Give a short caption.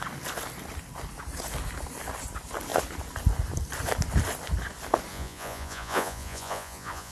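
Footsteps through dense bracken ferns and grass, irregular steps with the rustle and snap of stems underfoot.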